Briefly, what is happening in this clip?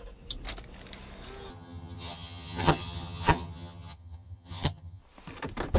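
Car door and handling noises: several knocks and clicks.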